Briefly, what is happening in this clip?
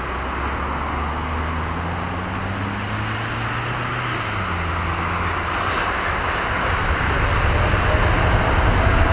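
Boeing 787-8's GEnx-1B turbofan engines spooling up to takeoff thrust.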